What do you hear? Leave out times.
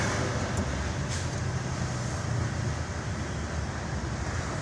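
Road traffic heard from inside a vehicle's cab.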